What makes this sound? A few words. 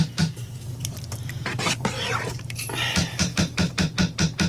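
spoon stirring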